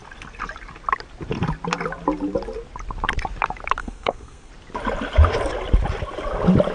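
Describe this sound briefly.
Pool water heard through a GoPro in its waterproof housing, mostly underwater: muffled gurgling, bubbles and irregular splashing surges with sharp knocks as children swim and dive around it.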